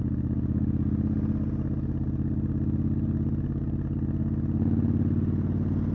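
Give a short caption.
Triumph Scrambler 1200 XC's 1200 cc parallel-twin engine running under way in city traffic.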